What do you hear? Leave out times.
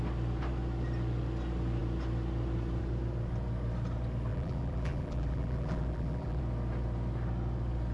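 New Holland E17C mini excavator's diesel engine running steadily as the machine drives down off its trailer, with a few sharp knocks along the way.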